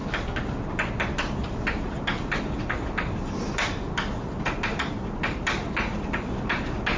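A quick, irregular series of light clicks and taps, about two to four a second, over steady room hiss.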